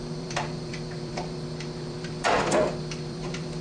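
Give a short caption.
Battery charger's mechanical timer ticking steadily. Hands work the selector switch out of its spring-loaded twist-lock mount in the sheet-metal cabinet.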